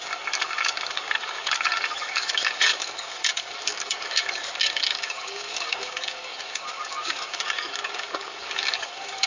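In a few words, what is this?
screwdriver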